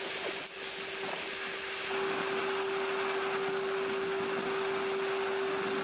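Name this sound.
welding torch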